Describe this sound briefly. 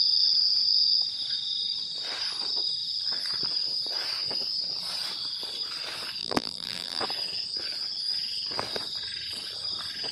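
Nighttime chorus of tropical crickets and other insects.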